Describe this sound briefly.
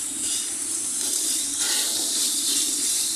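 Chicken pieces and chopped onions frying in butter over high heat: a steady sizzle and hiss, with the soft scraping of a spatula stirring them around the pan.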